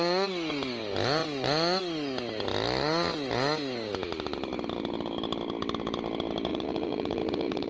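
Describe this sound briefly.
Husqvarna two-stroke chainsaw limbing branches off a downed tree.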